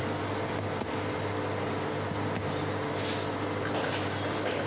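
Steady mechanical hum of bakery kitchen machinery, with a few low held tones, and faint soft rubbing of dough being rolled by hand on a steel table.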